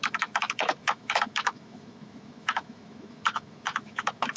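Keystrokes on a computer keyboard: a quick run of typing, a pause of about a second, then another run of keystrokes.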